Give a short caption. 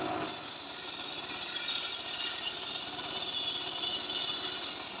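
Homemade engine-driven circular saw bench ripping a trembesi log.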